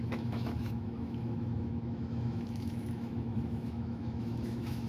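Steady low background hum, with a few faint clicks and light rustles as paper bills and plastic counting chips are handled.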